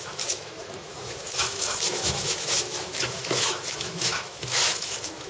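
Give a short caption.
Kitchen knife cutting the eyes out of a peeled pineapple's flesh: irregular soft, crisp cuts and clicks.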